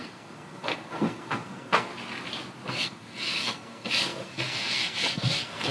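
Hands rubbing and sliding over a laminated tabletop, with a few light knocks and clicks scattered through.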